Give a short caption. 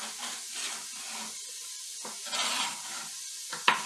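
Steady sizzle of food browning in a frying pan.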